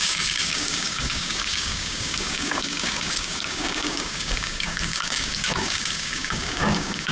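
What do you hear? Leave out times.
Hot oil sizzling and crackling as pieces of pike fry in a pan, with occasional clicks and scrapes of a metal slotted spoon in the pan.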